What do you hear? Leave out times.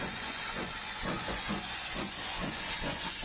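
GWR Large Prairie 2-6-2 tank steam locomotive moving off past close by.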